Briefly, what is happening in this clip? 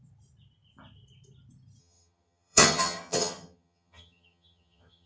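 Metal saucepan set down on the gas burner grate of a cooker.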